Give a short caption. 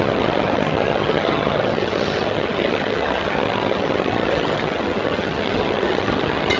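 Badminton rally.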